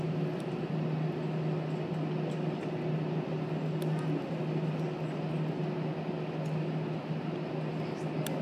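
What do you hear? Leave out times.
Airbus A320 cabin noise while taxiing: a steady engine hum with a constant low tone, heard from a window seat over the wing.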